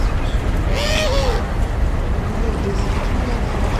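Outdoor seaside ambience: a steady low rumble with faint distant voices, a click at the start, and a short wavering call about a second in.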